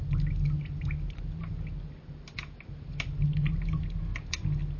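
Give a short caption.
Water pouring and dripping into a glass dish full of water: a steady splashing, bubbling rush with many sharp drip ticks.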